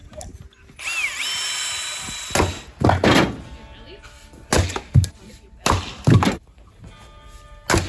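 Axe splitting firewood on a chopping block: a series of sharp wooden knocks starting about two seconds in, often coming in pairs about half a second apart. A short mechanical whir comes before the first strike.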